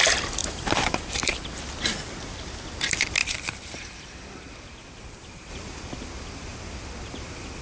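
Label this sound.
water splash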